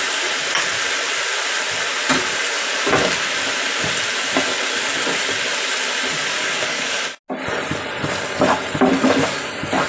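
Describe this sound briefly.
Chopped tomatoes sizzling in oil in a frying pan, with a few knocks of a wooden spatula as they are stirred.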